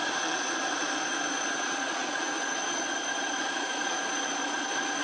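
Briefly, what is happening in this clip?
Milling machine spindle running steadily with its cutter working the teeth of a large steel herringbone gear: a steady whine of several high tones over a noisy hiss.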